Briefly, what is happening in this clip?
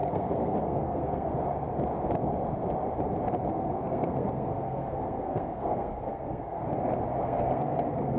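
Motorcycle riding at road speed: wind rushing over the microphone, with a low engine drone beneath it that shifts in pitch now and then.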